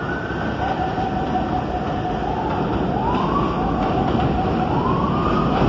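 NYC subway train approaching along elevated tracks, a steady whining tone stepping up in pitch twice, over a rumble of wheels on rails that grows louder.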